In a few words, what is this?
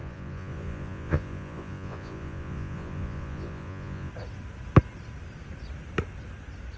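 basketball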